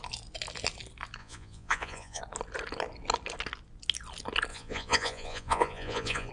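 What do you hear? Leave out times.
Close-miked biting and chewing of an earth gummy with a red jelly centre.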